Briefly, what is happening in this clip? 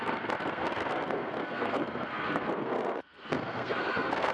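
Boeing 747-400's four jet engines running as it taxis past: a loud, steady rush with a faint high whine.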